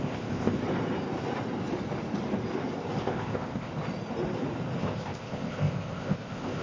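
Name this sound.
train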